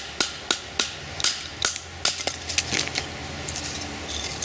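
A small froe driven down through a stick of kindling on a wooden stump: about seven sharp wooden knocks, roughly three a second, then they stop as the stick splits.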